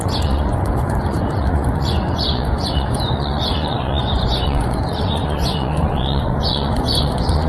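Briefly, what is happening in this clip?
Small birds chirping continuously over a steady low background hum.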